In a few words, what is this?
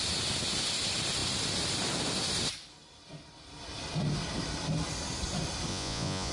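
steam locomotive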